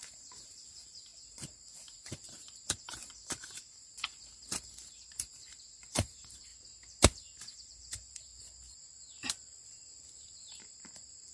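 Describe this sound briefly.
A steady high-pitched insect chorus.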